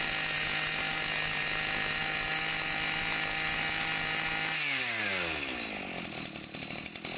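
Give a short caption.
A 26cc two-stroke brush cutter engine is held at high revs with a steady, high-pitched whine.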